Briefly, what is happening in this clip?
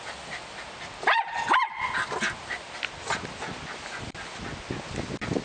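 Small terrier giving a series of short, sharp barks.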